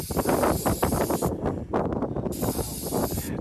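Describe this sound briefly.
Aerosol spray-paint can hissing as paint is sprayed onto a painted car body.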